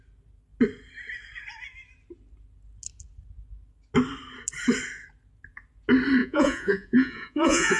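A person's stifled, breathy laughter in short bursts, growing denser and louder over the last couple of seconds.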